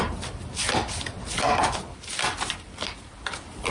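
A deck of tarot cards shuffled by hand, overhand: faint, short card-on-card slaps, about six of them, roughly one every three-quarters of a second.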